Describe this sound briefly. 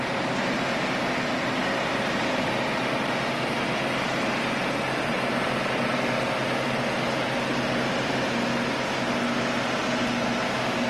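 Deutz-Fahr M35.70 combine harvester running steadily while it cuts standing grain: a constant engine and threshing-machinery din with a steady low hum.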